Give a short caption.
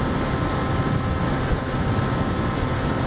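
HK Bixler 3 RC plane's electric motor and propeller whining under heavy wind rush on its onboard camera.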